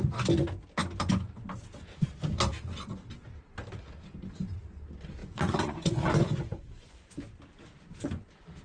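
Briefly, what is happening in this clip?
Irregular clicks, knocks and scraping of gloved hands and a tool working a seacock fitting onto its thru-hull in a boat's bilge locker.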